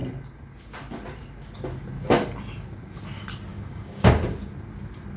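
Close-up eating sounds of a person chewing a soft piece of cooked banana, with two sharp smacks or clicks about two and four seconds in, over a low steady hum.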